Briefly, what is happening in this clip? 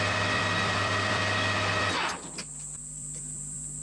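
Metal lathe running while turning aluminium stock, a steady machine hum.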